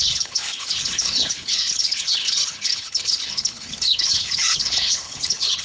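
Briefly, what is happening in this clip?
A flock of zebra finches, most of them white, chirping continuously in a dense chatter of short, high calls.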